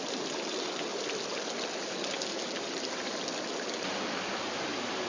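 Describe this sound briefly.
Water splashing and running in an ornamental marble fountain, a steady rushing hiss that starts suddenly.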